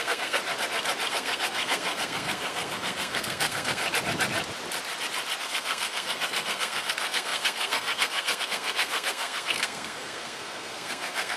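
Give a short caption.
Small handheld pruning saw blade cutting through a downed branch about 2.5 inches thick, in rapid back-and-forth strokes with a few brief pauses.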